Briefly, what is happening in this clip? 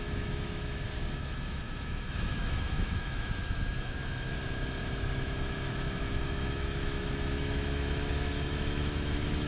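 BMW R1150GS Adventure's flat-twin boxer engine running at road speed under a steady rush of wind on the microphone.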